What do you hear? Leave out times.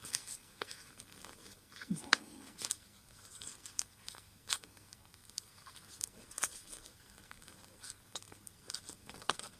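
Green A5 copy paper being folded and creased by hand into a paper airplane: irregular crinkling rustles and sharp creasing snaps.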